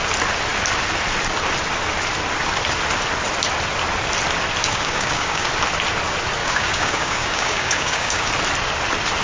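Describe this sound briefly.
Heavy rain falling steadily: an even hiss of rain with many sharp ticks of individual drops striking close by.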